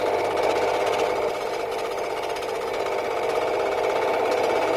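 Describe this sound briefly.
Film projector running with a steady, rapid mechanical clatter.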